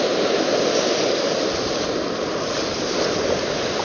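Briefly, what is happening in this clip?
Small ocean waves washing in and out over the shallows, with wind buffeting the microphone.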